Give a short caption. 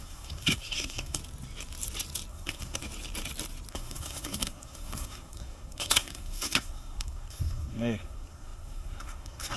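Wood fire crackling and snapping with scattered sharp pops, as breadfruit roast whole in the embers.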